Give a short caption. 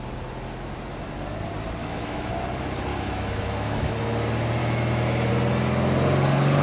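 Subaru Legacy B4 2.0GT spec B's turbocharged EJ20 flat-four, heard at its twin exhaust tips, free-revved in place: it idles steadily.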